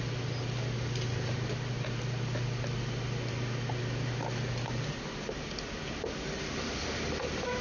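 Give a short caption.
A dog gnawing a buffalo-horn chew.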